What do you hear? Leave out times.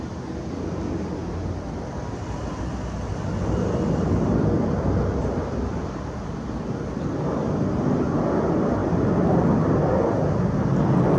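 Jet engine rumble of a four-engine Boeing 747-8 passing low overhead on approach.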